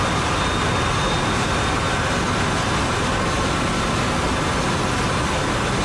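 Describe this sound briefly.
Loud, steady machinery noise in a container ship's engine room, from the main diesel engine and the electric pumps running, with a few faint steady whines above it.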